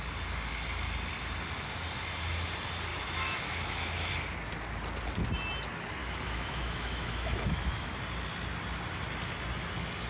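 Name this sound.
background rumble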